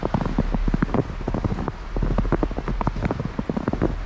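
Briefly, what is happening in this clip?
Footsteps crunching through fresh snow: a dense, continuous run of crisp crackles as the snow packs under each step.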